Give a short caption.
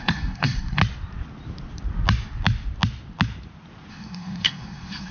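Wood being chopped with a blade.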